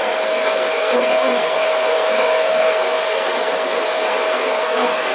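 Homemade bee vacuum running steadily as its hose sucks bees off the comb: a steady whine over a rushing hiss. A single click about a second in.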